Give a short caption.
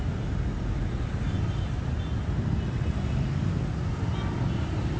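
City street traffic: a steady rumble of passing vehicles, with a short horn toot now and then.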